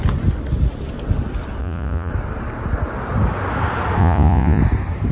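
A car drives past close by, with wind rumbling on the microphone throughout. A hiss of tyres on the road swells and fades, loudest about three and a half seconds in.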